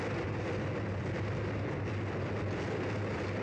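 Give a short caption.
Electric arc furnace arcing on its charge.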